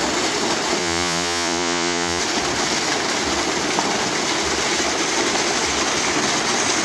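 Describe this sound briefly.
Steady rush of water at a polar bear's pool. A few low bumps come through now and then.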